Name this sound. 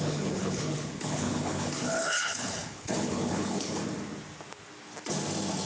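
punching machine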